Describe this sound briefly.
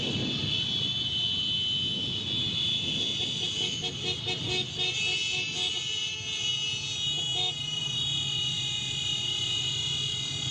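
Many motorcycles riding along together, engines running, with horns sounding over them.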